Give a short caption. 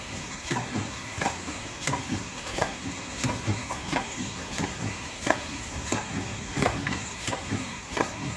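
Explosion-proof bottle filling and capping machine running.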